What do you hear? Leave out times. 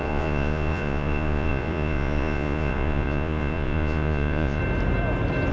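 Norfolk Southern diesel freight locomotive's air horn sounding a chord in the grade-crossing pattern.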